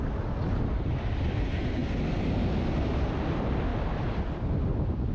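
Ocean surf breaking and washing over the shallows, swelling to a louder hiss through the middle and easing near the end, with wind rumbling on the microphone underneath.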